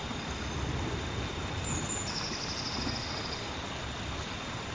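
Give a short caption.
Forest ambience.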